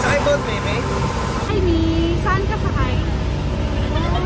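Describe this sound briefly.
Outrigger bangka boat's engine running steadily under way, a constant low drone, with a person's voice heard over it.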